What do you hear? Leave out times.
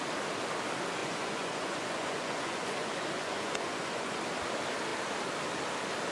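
Steady rushing of a shallow, rocky stream running over riffles.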